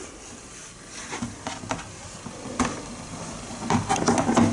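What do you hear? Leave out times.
Cardboard box being opened by hand: the lid and flaps pulled open and folded back, with irregular cardboard scraping and rustling and a scatter of light knocks and clicks.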